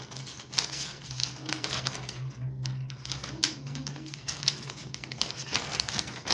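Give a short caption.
Hands rummaging through shredded-paper packing filler in a cardboard box: dry rustling and crinkling in irregular handfuls with sharp crackles.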